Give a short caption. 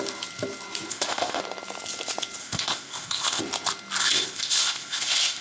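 Foil wrappers of Kinder Surprise chocolate eggs crinkling and tearing as they are unwrapped, with the chocolate shell cracking and the plastic toy capsule and paper leaflet being handled: irregular small crackles and rustles.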